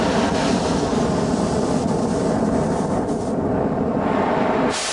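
Oxyacetylene torch flame burning with a steady rushing hiss while its flame is being adjusted, with a short, sharper blast of hiss near the end.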